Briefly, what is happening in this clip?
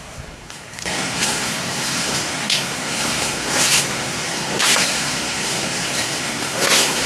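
Leafy tree branches rustling and swishing as someone climbs through them, with several sharp snaps and knocks from feet and hands on the branches.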